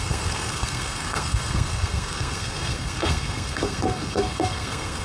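Tomato-and-egg omelette sizzling in a frying pan, with sharp clicks and knocks against the pan from a metal ladle stirring, several in the second half and the loudest near the end.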